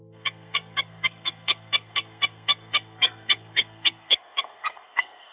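Black-winged stilt calling: a rapid run of short, sharp calls, about four a second, growing louder and then fading over the last few before stopping.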